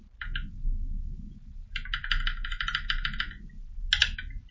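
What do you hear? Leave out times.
Typing on a computer keyboard in bursts of quick keystrokes.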